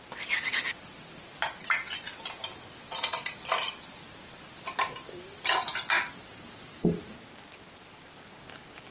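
Floury hands rubbing butter into flour in a glass bowl: irregular short rustling, scraping bursts. Later, milk is poured into a plastic measuring jug, followed by a single dull knock.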